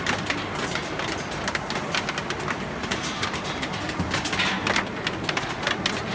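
GroTech LD60 optical colour sorter sorting cashew kernels, its compressed-air ejector nozzles firing a dense, irregular stream of sharp puffs and clicks as they blow off rejected kernels, over the steady hum of the running machine.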